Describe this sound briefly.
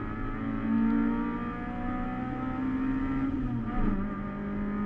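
Cabin sound of a Toyota Starlet EP91 race car's 4E-FE four-cylinder engine under hard acceleration.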